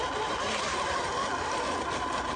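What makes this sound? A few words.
RC truck motor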